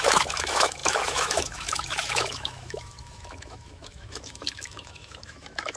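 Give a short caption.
Water trickling and splashing over toy trucks as they are washed of mud.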